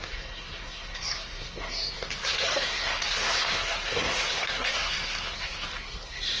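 River water splashing and sloshing around a wading angler as he plays a hooked fish close to his legs, with irregular splashes through a steady stream-like rush.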